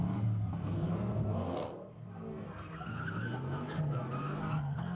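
Car engines revving up and down as the tyres spin and screech through a burnout donut. The rear tyres are smoking.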